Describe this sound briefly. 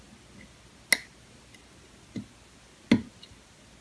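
Sparse light clicks of a lock pick working the security pins of an American Lock 700 series padlock under tension.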